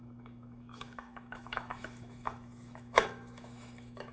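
Plastic pressure switch cover being pressed into place and its screw turned in with a screwdriver: scattered small clicks and scrapes, with one sharper click about three seconds in, over a steady low hum.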